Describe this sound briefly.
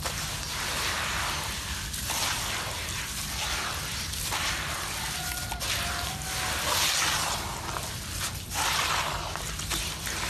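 Hands squeezing and kneading wet, gritty sand-cement paste in a metal basin.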